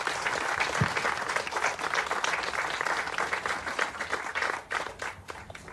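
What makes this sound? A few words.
audience applause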